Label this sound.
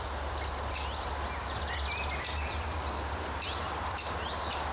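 woodpecker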